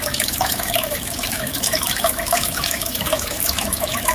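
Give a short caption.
Aquarium water bubbling and trickling steadily, with fine crackle.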